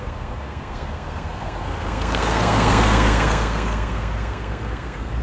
ул. 50-летия ВЛКСМ, Челябинск, Челябинская обл., Россия - Morning, traffic, cars, tram, flying plane
Recorded at one of the major intersections of the Chelyabinsk microdistrict. Morning of the working day.
Zoom F1 + XYH6